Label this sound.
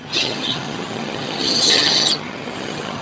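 breath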